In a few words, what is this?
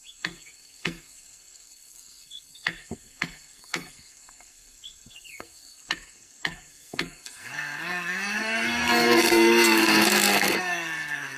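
power tool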